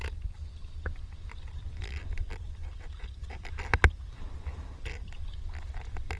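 Kayak paddle strokes splashing and dripping beside a Decathlon Itiwit 1 inflatable kayak, over a steady low rumble of wind on the microphone. A single sharp knock comes a little after three and a half seconds in.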